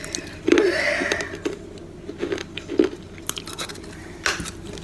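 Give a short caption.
Pieces of a fired clay cantarito cup being bitten and chewed close to the microphone: irregular sharp crunches and gritty chewing.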